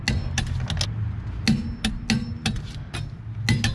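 Torque wrench tightening a car's wheel lug nuts: a series of sharp metallic clicks at uneven intervals, with three in quick succession near the end.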